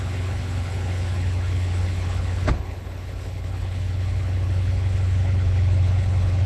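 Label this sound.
car engine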